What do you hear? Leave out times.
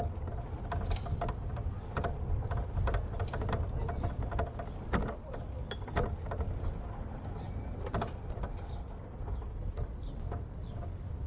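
Bicycle riding over paving stones, heard from a camera mounted on the bike: a steady low wind rumble on the microphone with frequent small clicks and rattles.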